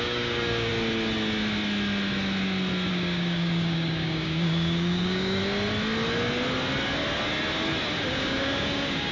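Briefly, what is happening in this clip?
Motorcycle engine heard from an onboard camera at speed, its pitch rising and falling slowly as the rider accelerates out of and slows into corners.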